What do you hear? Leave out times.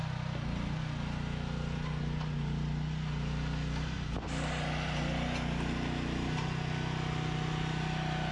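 Chery mini excavator's small engine running steadily while the machine is worked.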